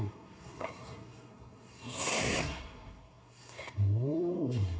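A serval feeding on raw chicken gives one short hiss about two seconds in, then a low growl that rises and falls near the end, typical of a wild cat guarding its food.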